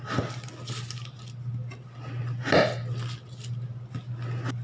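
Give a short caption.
Kitchen knife cutting and scraping through a set slab of ginger brown sugar candy on paper, with irregular knocks and crunches as chunks break off and are set down.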